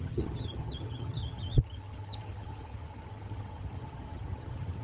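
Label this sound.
insects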